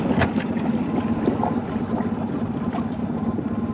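Small outboard motor on an inflatable tender running steadily at low idle speed, with a few faint ticks.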